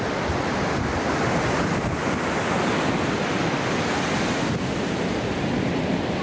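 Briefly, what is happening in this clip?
Ocean surf breaking and washing in with a continuous rush, with wind rumbling on the microphone.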